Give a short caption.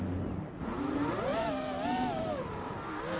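FPV freestyle quadcopter's brushless motors and propellers whining, the pitch sweeping up and down constantly with the throttle through flips and dives.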